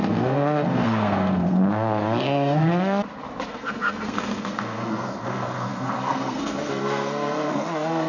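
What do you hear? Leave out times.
Subaru Legacy rally car engine at full throttle, its pitch climbing and dropping at each gear change, with a deep dip and climb again as it slows for a bend. Heard over several passes that break off abruptly.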